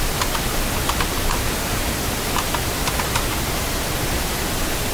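Steady hiss of the recording with about eight light, sharp clicks from the computer's keys or mouse buttons, bunched in the first three and a half seconds, as the 3D view is switched.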